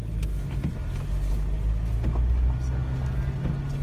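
Vehicle engine and road noise heard from inside the cabin while driving, a steady low drone with a few short knocks and rattles from the rough road.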